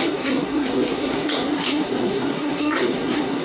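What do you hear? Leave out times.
A cat lapping water from a Drinkwell Platinum pet fountain: about six short, irregular wet clicks over the steady low hum of the fountain's pump.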